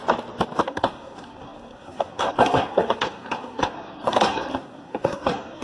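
A cardboard action-camera box being opened and its packaging handled: irregular clicks, taps and crinkles, a few sharper ones a little past the middle, over a faint steady hum.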